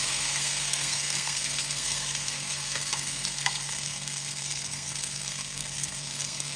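Beaten duck egg with mushrooms sizzling steadily in hot oil in a nonstick wok, stirred with a spatula at first, with a light click about three and a half seconds in.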